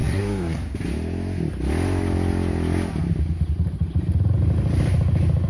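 Dirt bike engine revving up and down several times, then running harder and louder at a steadier pitch from about three and a half seconds in.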